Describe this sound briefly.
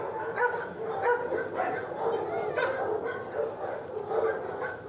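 Shelter dogs barking continuously, with yips mixed in, the barks overlapping without a break.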